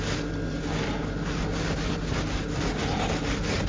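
Large chef's knife sawing back and forth through raw boneless pork loin on a wooden cutting board, in repeated slicing strokes.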